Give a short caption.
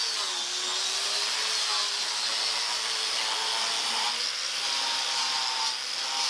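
Electric angle grinder running with a Norton Rapid Strip wheel pressed against a cast iron lathe faceplate, its whine wavering in pitch as the wheel is worked over the surface.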